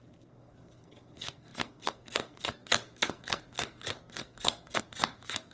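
Tarot cards being shuffled by hand: after a short quiet, a quick, even run of card slaps, several a second, starting about a second in.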